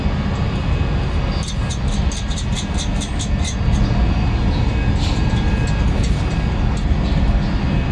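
Steady low rumble of running machinery, with a quick run of light clicks about one and a half to three and a half seconds in.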